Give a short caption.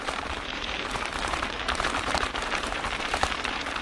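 Mountain bike ridden over a snowy forest trail: a dense, continuous crackle of tyres on snow and rattling, over a steady low rumble.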